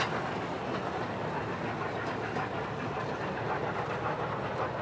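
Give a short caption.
Model steam locomotive running along a layout's track, its wheels clattering steadily over the rails, with people's voices in the background.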